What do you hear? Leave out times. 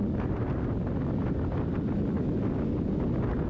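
Heavy wind buffeting on the microphone of a moving motorcycle, a steady, dense rumble that buries the engine's sound beneath it.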